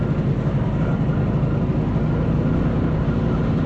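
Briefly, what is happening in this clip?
Engine of a homemade three-wheeled all-terrain vehicle running steadily on the move.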